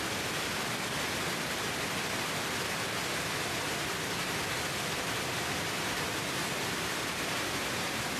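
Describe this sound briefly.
Water rushing over a small waterfall, a steady, even rush.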